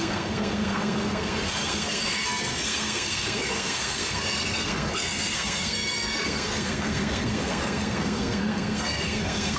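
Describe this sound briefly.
Freight train's ballast hopper cars rolling past close by with a steady rumble of wheels on rail.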